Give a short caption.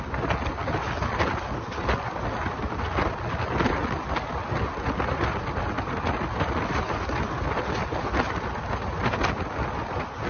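Wind buffeting a microphone held out of a moving passenger train's window, over the steady rumble of the train running on the track.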